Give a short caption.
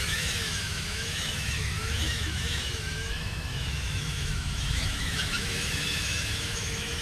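FPV quadcopter's four 2306 brushless motors, run on 4S, spinning doubled-up eight-blade 3.5-inch ducted props (64 blades in all) in hover and low flight.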